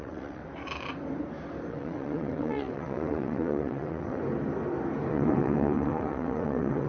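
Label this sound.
parrot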